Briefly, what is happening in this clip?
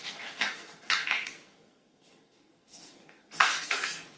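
Sheets of paper being handled and folded on a tabletop: irregular bursts of rustling as they are slid, lifted and creased.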